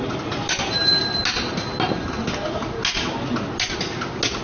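Butcher's knife chopping goat leg meat on a wooden tree-stump block: about six sharp knocks of the blade hitting the wood, spaced unevenly.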